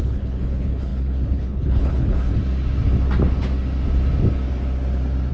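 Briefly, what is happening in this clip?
Diesel engine of a Kubota KX121-3 mini excavator, a four-cylinder, running steadily while its jib boom holds a timber rafter.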